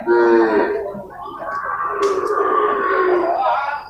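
Young water buffalo calling: a short call about half a second in, then one long call of over two seconds that sinks slightly in pitch near its end.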